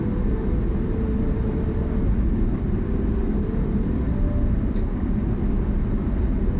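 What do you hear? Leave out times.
Jet airliner taxiing after landing, heard inside the cabin: a steady low rumble from the engines and the rolling aircraft, with short faint tones coming and going.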